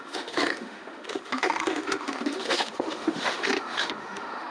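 Rustling and crunching footsteps through tall grass, with irregular knocks from the handheld phone; the sharpest knock comes about half a second in.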